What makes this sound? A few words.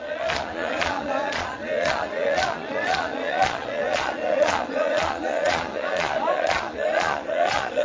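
chest-beating crowd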